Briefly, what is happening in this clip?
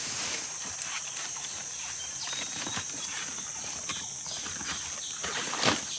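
Steady high-pitched chorus of forest insects.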